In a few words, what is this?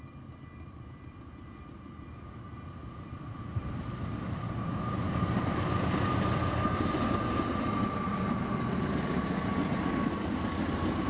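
freight train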